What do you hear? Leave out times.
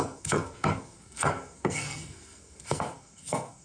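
Kitchen knife chopping peeled raw potatoes against a wooden cutting board. A few spaced knocks.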